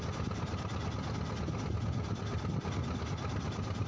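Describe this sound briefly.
Wooden fishing boat's engine running steadily, a low, dense rumble with a steady higher tone above it.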